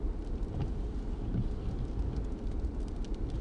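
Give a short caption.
Steady low rumble inside a stopped car's cabin in the rain.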